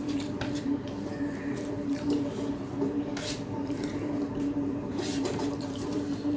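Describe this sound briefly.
Close-miked eating sounds: chewing of rice and fish curry eaten by hand, with irregular wet smacks, clicks and squishes of mouth and fingers. Under them runs a steady low hum.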